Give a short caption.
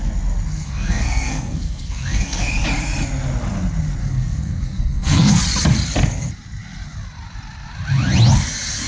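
Hobao MTX 1/8 electric monster truck on 8S power: its brushless motor whines up and down in pitch through repeated bursts of full throttle, with tyres squealing and scrabbling on concrete.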